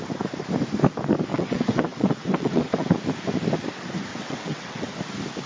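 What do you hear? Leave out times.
Wind buffeting the microphone in irregular gusts over the rush and splash of water past the hulls of a carbon performance catamaran under sail at speed.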